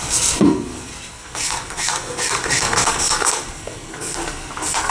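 Handling noise from gloved hands working dye into a dog's foot fur: rustling with scattered clicks and taps, and one low thump about half a second in.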